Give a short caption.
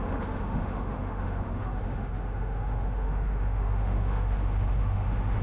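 Motorboat engine running steadily under way, with wind and water noise on the microphone.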